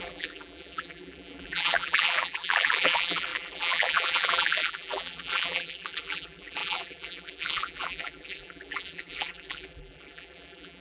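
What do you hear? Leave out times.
Water splashing as a dog and a person wade through a shallow river.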